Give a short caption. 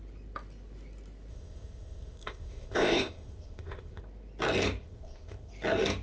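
Hand scriber scratching marking-out lines into a 6 mm metal plate against a small square.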